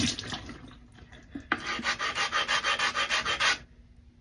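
A water sharpening stone's chipped edge is rubbed against a flattening stone in quick back-and-forth strokes, about five a second for some two seconds, grinding the chip off to bevel the edge. Before the strokes, a rush of running water fades out in the first second.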